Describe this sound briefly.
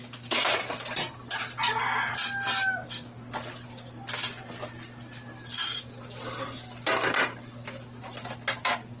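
Plates and cutlery clinking and knocking against each other as dishes are washed by hand at a sink.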